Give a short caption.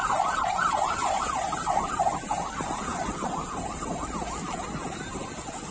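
A siren in a fast yelp.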